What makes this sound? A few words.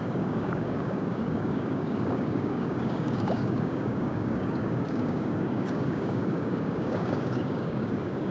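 geyser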